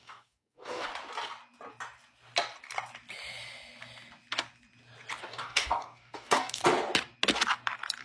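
An irregular string of knocks, clacks and rustling from things being handled close to a phone's microphone.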